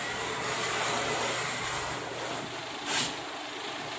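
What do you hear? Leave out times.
Cutter blade scraping along a Formica laminate sheet against a metal straightedge, drawn back and forth to score the cut line with light pressure. The strokes come over a steady noisy hiss.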